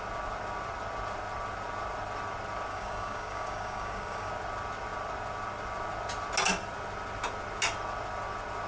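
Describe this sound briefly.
Steady hum of the running PDP-11/34A and RX02 8-inch floppy disk drive.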